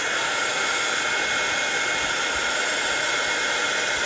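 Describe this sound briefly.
Craft heat gun blowing steadily, drying wet paint on a vellum stencil piece.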